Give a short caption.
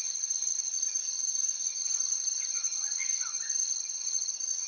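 Steady chorus of insects trilling, a high continuous sound with a fine pulse.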